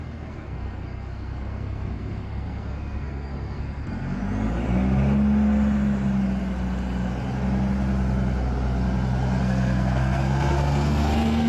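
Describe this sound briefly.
BMC Condor single-deck bus with a blown exhaust, its diesel engine running with a low rumble that slowly builds.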